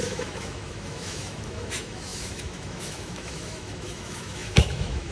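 A hammer strikes a red plastic wiper clamp lying on a concrete floor in a strength test, with one hard blow near the end.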